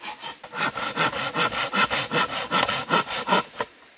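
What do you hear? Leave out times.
Wood being worked by hand.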